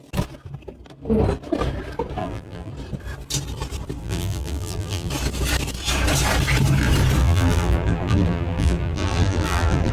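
Cardboard box and white foam packaging being opened, scraped and handled, with sharp clicks and rustles early on and a louder stretch of scraping and rubbing in the middle, over a steady low hum.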